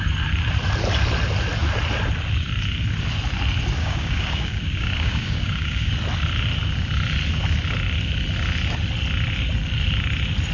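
Frogs calling in a night chorus, a pulsing call repeated about once a second, over a steady low rumble.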